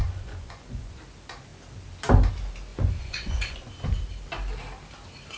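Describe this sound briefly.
Hand tools being handled against an old wooden table board: several separate knocks and taps.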